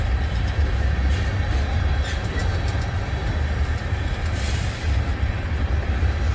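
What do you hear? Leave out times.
Freight train of loaded tank cars rolling past with a steady low rumble of wheels on rail. Several short, sharp wheel squeals and clanks cut through it.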